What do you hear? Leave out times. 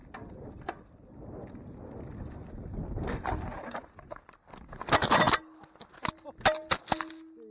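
A mountain bike rolls fast down a dirt trail with rushing tyre and wind noise.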